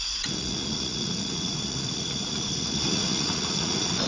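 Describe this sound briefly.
Clicks and handling of metal parts as a camp stove is fitted to a propane canister.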